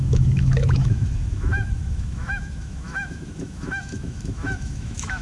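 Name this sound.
bird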